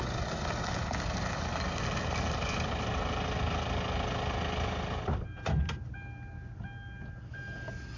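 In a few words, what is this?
car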